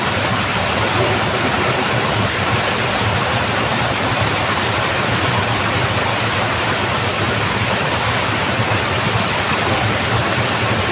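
Steady rushing of water flowing along a small ditch, an even hiss with no breaks.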